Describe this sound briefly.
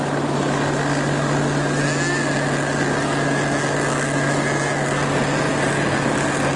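Steady drone of a motorboat engine running at constant speed, over a continuous rush of water and wind noise.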